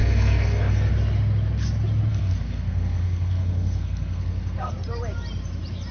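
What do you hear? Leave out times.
An SUV driving past.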